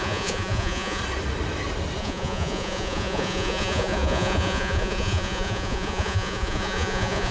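Steady rushing machine noise, like a running blower, with two light metallic clicks about half a second and half a second in.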